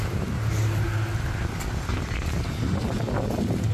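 Tractor diesel engine running steadily at low speed, a continuous low hum.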